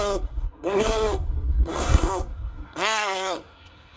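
A chimpanzee calling in a series of short hoots that rise and fall in pitch, about one a second, four in all.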